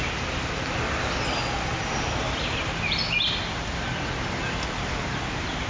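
Steady outdoor background noise with a brief bird chirp about halfway through.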